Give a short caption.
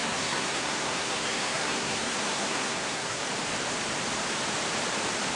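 Virginia Hawkins Falls, a waterfall spilling over a rock ledge and down rocky cascades, rushing steadily.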